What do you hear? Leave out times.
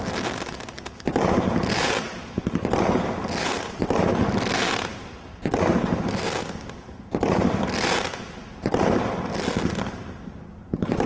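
Ninjas Power 19-shot combination roman candle barrage firing.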